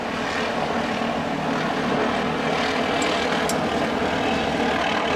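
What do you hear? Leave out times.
A steady mechanical drone from a running machine.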